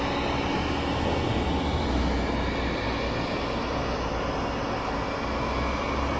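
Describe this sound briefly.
Black & Decker electric heat gun running steadily, its fan blowing hot air onto car window glass to soften the laminate. The level swells and eases slightly a few times.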